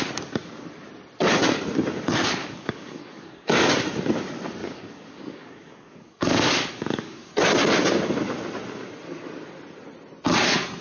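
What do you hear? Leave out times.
A 500-gram consumer fireworks cake (Raccoon Fireworks 'What a Blast') firing shot after shot of aerial bursts.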